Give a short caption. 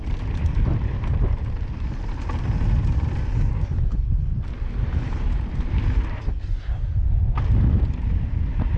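Evil Wreckoning full-suspension mountain bike riding fast down a dirt and gravel trail: tyres rolling over loose ground, with wind rumbling on the helmet camera's microphone and frequent knocks and rattles from the bike over bumps.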